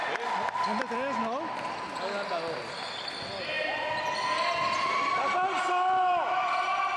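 A basketball being dribbled on an indoor court during live play, repeated knocks echoing in a large gym, with players' and spectators' shouting and a long, drawn-out call in the middle.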